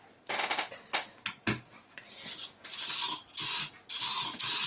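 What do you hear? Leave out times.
Small hobby servo motors of a pan/tilt head whirring in short buzzing bursts one after another as a joystick swings them back and forth.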